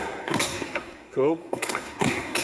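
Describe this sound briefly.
A chisel paring a green timber tenon, in rapid shaving strokes, to ease a joint that is a little too tight.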